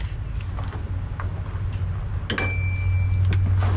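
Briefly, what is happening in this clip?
Cordless power tool running in long steady stretches.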